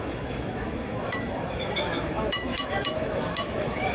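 Metal spoon clinking against a stainless steel dish and plate while horseradish is scooped and served: about five sharp, ringing clinks, most of them in the second half, over a murmur of voices.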